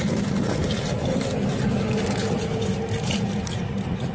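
Steady low hum inside a car, with faint small clicks and rustles as food is handled.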